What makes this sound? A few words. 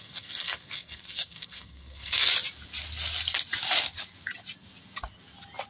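plastic packaging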